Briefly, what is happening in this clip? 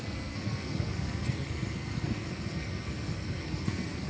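Steady low rumble of a car's engine and road noise as it creeps forward in traffic.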